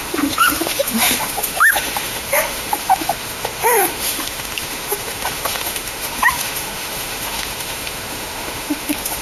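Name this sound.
puppy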